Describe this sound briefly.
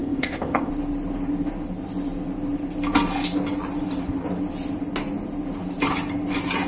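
A few separate light clinks and knocks of dishware as steamed idlis are set onto a plate, over a steady low hum.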